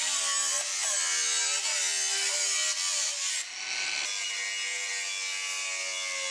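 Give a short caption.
Angle grinder with a thin cut-off disc cutting into a sheet-steel wheel-arch panel, its motor pitch wavering under load and easing off briefly a couple of times.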